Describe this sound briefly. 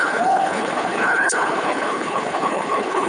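Smooth-coated otters chirping.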